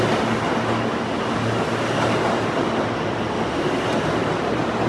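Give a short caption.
R160 subway train pulling out and running past the platform.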